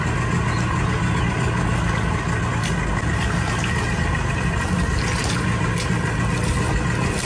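A canoe's boat motor running steadily at low speed, a constant low hum, with a few faint knocks near the end.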